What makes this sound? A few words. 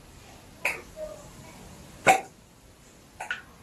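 squeeze bottle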